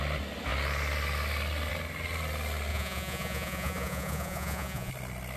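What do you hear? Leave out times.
Zetor tractor diesel engines running hard under load, the revs rising and falling as the tractors drive through mud.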